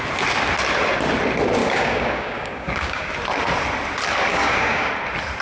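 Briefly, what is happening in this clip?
Ice hockey practice on an indoor rink: repeated sharp knocks and thuds of sticks striking pucks and pucks hitting the boards and glass, over the scrape of skate blades on the ice, with players' voices now and then.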